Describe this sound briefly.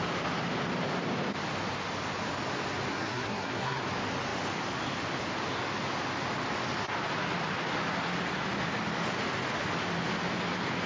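BTS Skytrain electric metro train running on its track, wheels on rail.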